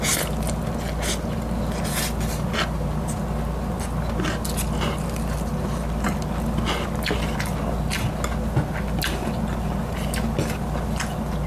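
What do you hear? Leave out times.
Close-miked eating sounds: chewing and slurping of fried egg noodles and breaded chicken fillet.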